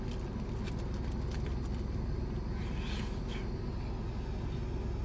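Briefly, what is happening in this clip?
A kei car's engine idling steadily, heard from inside the cabin.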